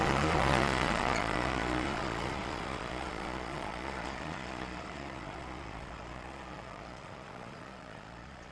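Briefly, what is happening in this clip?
Narrow-gauge diesel shunting locomotive running past close by.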